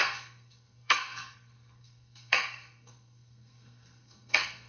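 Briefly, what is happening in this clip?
Kitchen knife chopping broccoli on a cutting board: four sharp knocks at uneven intervals, each one trailing off briefly.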